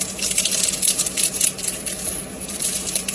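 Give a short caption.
Crisp, thin-layered baked pastry of a samsa crackling and crunching as it is torn apart by hand.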